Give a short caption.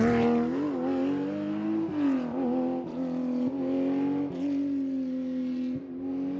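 Rally cars at full speed on a stage, engines revving hard and falling back through repeated gear changes. Two cars pass in turn.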